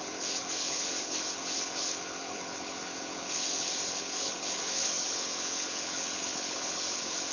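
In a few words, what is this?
spray gun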